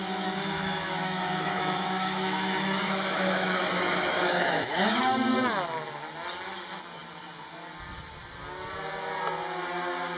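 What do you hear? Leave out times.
F450 quadcopter's four electric motors and propellers whining steadily in flight, the pitch wavering as the throttle changes.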